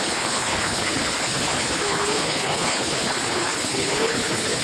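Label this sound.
waterfall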